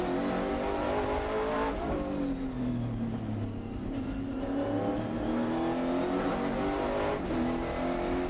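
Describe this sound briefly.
Racing car engine heard from inside the car under hard acceleration.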